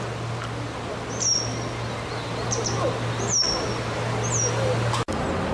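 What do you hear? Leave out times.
Grey wagtail calling.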